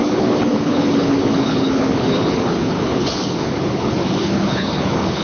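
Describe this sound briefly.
Truck and car engines running with steady road traffic noise, a continuous rumble with wavering engine hums.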